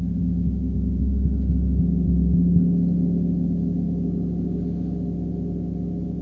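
36-inch Metatron gong played with soft fleece-headed 60 mm Olli Hess moveline mallets: a run of quick, soft strokes builds a deep, low drone that swells for about three seconds, then rings on and slowly fades.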